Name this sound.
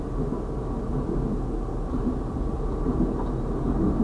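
freight train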